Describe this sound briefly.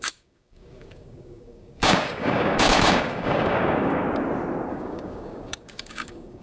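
AR-15 rifle in .223/5.56 being bump fired.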